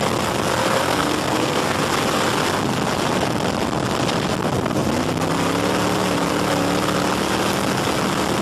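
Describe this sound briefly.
Crate Sportsman dirt race car's V8 crate engine at racing speed, heard from inside the cockpit: loud and constant, its pitch climbing and falling off again lap after lap as the driver gets on and off the throttle through the turns.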